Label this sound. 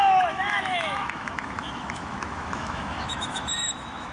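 shouting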